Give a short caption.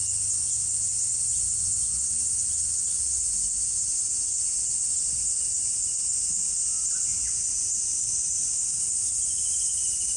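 Steady, high-pitched chorus of summer insects shrilling without a break, over a faint low rumble.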